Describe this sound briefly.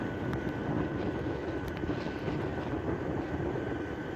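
Steady engine, road and wind noise of a small motor vehicle riding along a road.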